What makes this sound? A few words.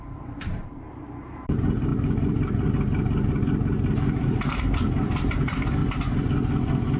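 car engine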